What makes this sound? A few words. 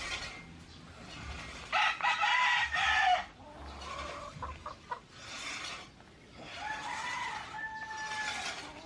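chicken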